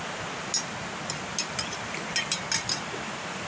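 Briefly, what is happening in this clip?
A metal spoon stirring instant coffee in a blue enamel camp mug. It clinks against the mug a few times.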